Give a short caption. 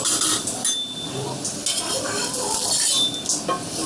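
Metal spatula scraping and clattering against a flat griddle (tawa) as a thalipeeth is loosened and lifted, in two runs of quick strokes, with oil sizzling quietly under it.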